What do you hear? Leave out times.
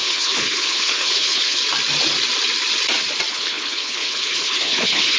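Sliced onions, ginger and garlic sizzling in hot coconut oil in an electric pressure cooker's pot: a steady frying hiss, with a few light clicks along the way.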